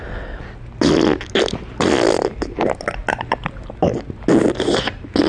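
Barbecue sauce being squeezed from a plastic squeeze bottle onto a spoon, sputtering out in a series of short, irregular bursts that start about half a second in.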